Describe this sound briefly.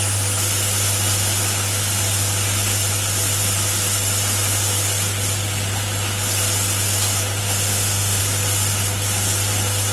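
Hoover Nextra front-loading washing machine taking in water.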